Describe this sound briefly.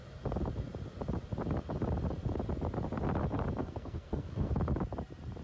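Ford Mustang driving, heard from inside the cabin: engine and road noise.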